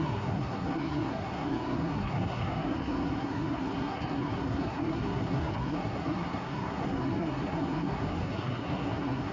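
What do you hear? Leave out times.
The 2004 Ford F550's 6.0-litre V8 turbo diesel engine running steadily.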